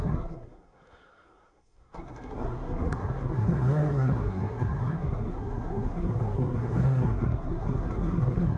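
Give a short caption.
A 1999 Sea-Doo GTX Limited's two-stroke engine being started.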